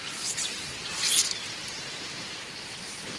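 Steady hiss of running river water, with a few short, high swishes of a fly line being cast, the loudest about a second in.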